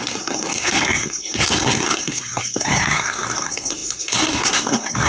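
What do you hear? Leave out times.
Shelled green peas scooped with a small bowl and poured into a plastic zip-lock bag, rattling and rustling against the plastic in irregular bursts.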